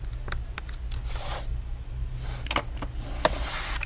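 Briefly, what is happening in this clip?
Light clicks and scraping of a screwdriver working the metal hinge screws of a laptop, and hands handling the laptop, over a low steady hum.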